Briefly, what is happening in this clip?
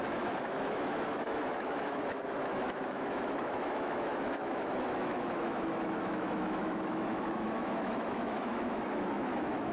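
Tracked all-terrain vehicle's engine running hard as it drives close by over snow, the engine note slowly rising and falling.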